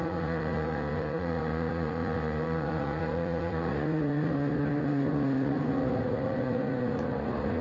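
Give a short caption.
Engine and propeller of an Extra 300 RC aerobatic plane, heard through a camera mounted on the plane, running hard. The pitch dips and recovers early on, holds steady.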